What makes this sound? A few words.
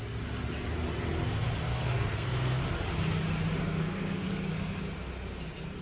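vehicle engine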